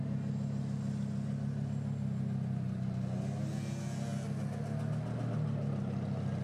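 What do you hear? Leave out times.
Lamborghini Huracán Performante's 5.2-litre V10 engine running at low revs as the car rolls slowly.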